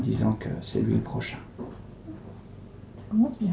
Fragment of an interview of Claude Barre, who write books. He explains why he writes detective stories.